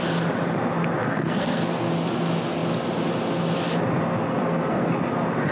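Steady city traffic noise with a low hum underneath; a rushing swell rises and fades in the middle, like a vehicle going by.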